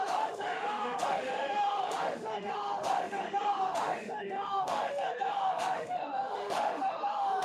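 A crowd of men chanting a noha in unison, with sharp slaps of hands on bare chests (matam) landing roughly once half a second in time with the chant.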